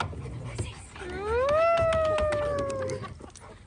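An Alaskan malamute gives one long howl-like "woo" of about two seconds, rising in pitch and then slowly sliding down. A few light clicks fall during it.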